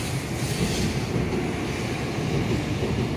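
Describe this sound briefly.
N700S Shinkansen train pulling out of the platform, its cars running past close by with a steady rolling rumble from the wheels and a few brief rushes of hiss.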